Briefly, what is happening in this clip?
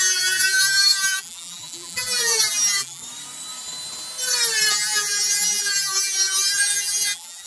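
Handheld rotary tool with a small cut-off disc cutting through aluminum strip: a high-pitched whine whose pitch sags as the disc bites and rises again, with several short breaks when the cut eases off.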